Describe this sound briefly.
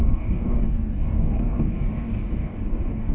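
Car driving on city streets, heard from inside the cabin.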